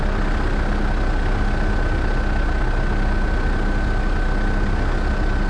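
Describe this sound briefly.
Helicopter in steady flight: constant engine and rotor noise with a steady high-pitched whine running through it.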